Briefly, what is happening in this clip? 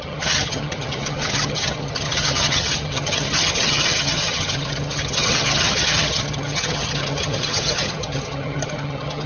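Paper bakery bag crinkling and rustling as it is handled and opened, with a few light knocks among the rustling.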